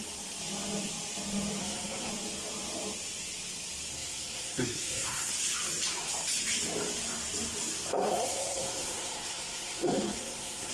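Cleaning at a ceramic bathroom sink: a steady hiss, a cluster of short hissing bursts around five and a half to six and a half seconds in, and three sharp knocks of things set down or struck against the sink, the loudest near eight and a half seconds in.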